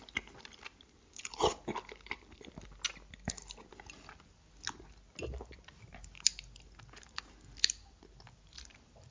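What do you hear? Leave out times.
Close-miked chewing and wet mouth sounds of someone eating creamy fettuccine Alfredo, with scattered small clicks of a fork in a glass bowl.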